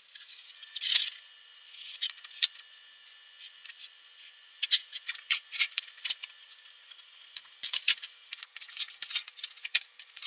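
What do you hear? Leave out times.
Scattered clicks, taps and rubbing of hand tools and boards being handled and marked on a workbench.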